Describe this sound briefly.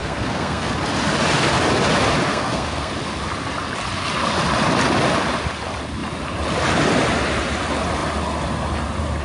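Small waves lapping and washing up a shell-and-gravel beach.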